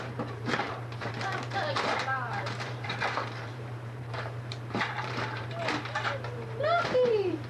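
Cardboard toy box being pulled open and the plastic toy taken out, a run of short crinkling and scraping sounds, with indistinct voices in the room and a steady low hum.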